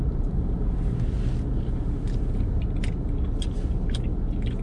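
A few light clicks and scrapes of a plastic fork working in a takeout container, over a steady low rumble in the truck cab.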